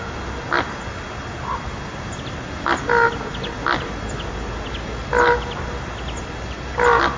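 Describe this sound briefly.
Common ravens calling during courtship: about a dozen short, harsh calls spaced irregularly. Faint high chirps of small birds sound in the background.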